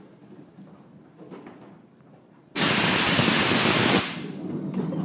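A large fire extinguisher with a modified nozzle discharges a loud blast of gas. It starts abruptly nearly three seconds in, holds steady for about a second and a half, then trails off, with a few knocks as it fades. The blast is the jet's thrust pushing the rider's wheeled cart.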